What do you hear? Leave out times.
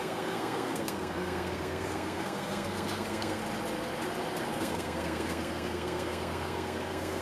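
Scania OmniCity double-decker bus's diesel engine and drivetrain running under way, heard from inside the lower deck. The engine note rises early on and shifts again later as the bus drives, with light clicking rattles from the interior fittings.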